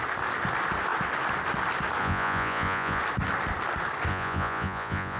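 Audience applauding: many people clapping, building up at the start and dying away near the end.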